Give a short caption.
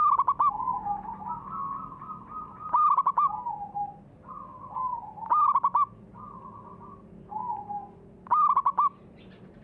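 Zebra dove (perkutut) singing.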